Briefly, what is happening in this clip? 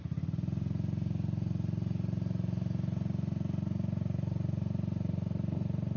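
Yamaha NMAX scooter's single-cylinder engine starting up suddenly and running steadily while it pulls away at low speed.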